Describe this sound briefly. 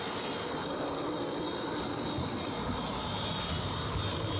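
Märklin model train running on its track, heard from a camera riding on one of its wagons: a steady rolling, rubbing rattle.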